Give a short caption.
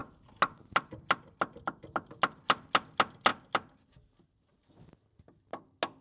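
Brass hammer tapping the starter motor of a Perkins 6354 diesel, metal on metal.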